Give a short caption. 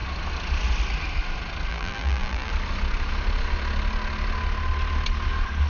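Go-kart motor heard from the kart's onboard camera, running steadily with its pitch rising and falling a little through the corners, over a heavy low rumble of vibration on the microphone. A few sharp ticks cut through.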